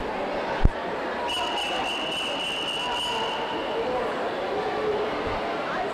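A loud sudden thump, then a long, steady, high whistle blast of about two and a half seconds over crowd chatter in the pool hall. It is typical of the referee's long whistle calling backstroke swimmers into the water for the next heat.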